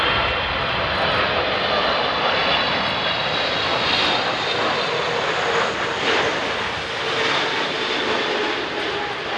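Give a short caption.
Boeing 777-300ER's twin GE90 turbofans on final approach, passing low: a loud, steady jet roar with whining fan tones that slowly drop in pitch.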